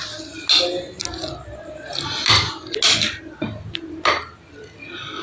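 A spoon clicking and scraping against a glass bowl as chopped fruit is spread over a layer of custard, in scattered sharp ticks and short soft scrapes.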